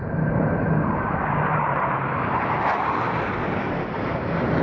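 Four Blue Angels F/A-18 jets in diamond formation passing overhead: loud jet engine noise that builds over the first second and then holds steady.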